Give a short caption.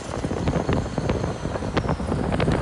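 Wind rushing over the microphone at the open window of a moving minibus, over steady road and engine noise, with frequent small clicks and knocks.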